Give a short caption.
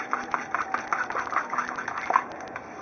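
Thick hair-mask paste of amla, neem and shikakai powders being stirred and worked in a bowl by hand.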